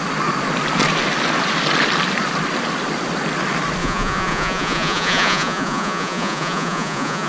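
Sea water lapping against a concrete harbour quay: a steady wash with a few brief, sharper splashes.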